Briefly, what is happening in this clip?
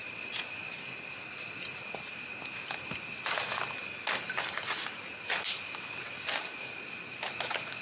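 A knife cutting raw pork on a wooden block, with scattered sharp knocks as the blade meets the wood.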